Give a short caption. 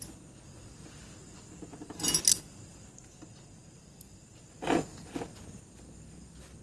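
Book pages being turned and handled.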